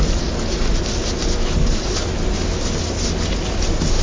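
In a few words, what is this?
dough handling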